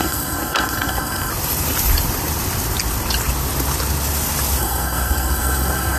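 Low steady hum with one sharp click about a second in, then a few faint small taps.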